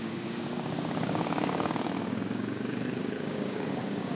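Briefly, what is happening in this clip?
A parade of motorcycles riding past one after another: many engines running together and revving up and down, with no break in the sound.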